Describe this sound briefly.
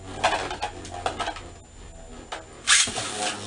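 Beyblade Burst spinning tops launched into a plastic Beyblade Burst stadium.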